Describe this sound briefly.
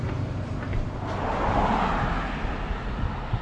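Road traffic.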